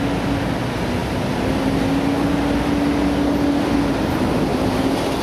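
Steady running-vehicle noise: an even rumble with a constant low engine hum through it.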